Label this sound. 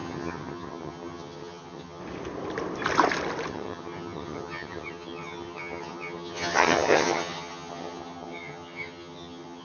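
fish splash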